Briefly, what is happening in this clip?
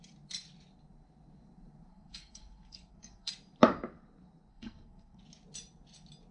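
Small steel tool parts clinking and rattling as gloved hands handle them and set them down on a cloth-covered workbench. There are scattered light clicks and several sharper knocks.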